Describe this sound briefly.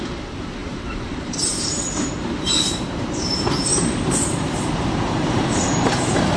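A diesel-hauled train running past, wheels clicking over rail joints.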